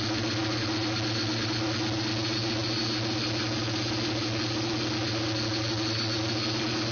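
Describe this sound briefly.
Multirotor drone's electric motors and propellers humming steadily, heard from the aircraft carrying the microphone, a constant hum with several fixed pitches over a rush of noise.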